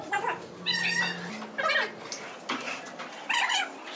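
Animal calls: several short, high, wavering cries about a second in, around two seconds and again near the end, over a low steady hum that steps up in pitch.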